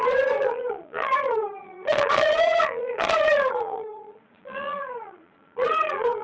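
Husky 'talking': a run of about six drawn-out, howl-like calls, one after another with short gaps, each wavering and sliding in pitch.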